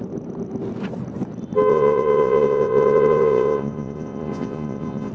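A car horn sounds once, held steady for about two seconds, rising well above the steady engine and road hum inside the car.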